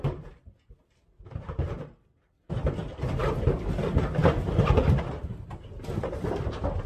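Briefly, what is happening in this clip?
Black Angus cows and calves clattering out of a livestock trailer, with hooves knocking and thumping on the trailer floor.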